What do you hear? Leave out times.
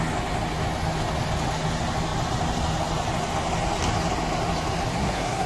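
Steady noise of city road traffic, engines humming under a dense wash of sound.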